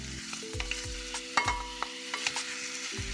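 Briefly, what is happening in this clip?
Daikon radish chunks and fried tofu sizzling in a hot cast-iron pot.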